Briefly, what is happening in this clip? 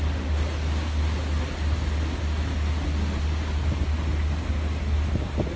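Steady low rumble and rush of a cruise boat under way: engine drone and water noise along the hull, with wind on the microphone.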